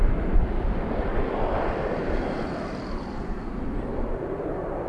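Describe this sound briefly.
A departing aircraft's engines.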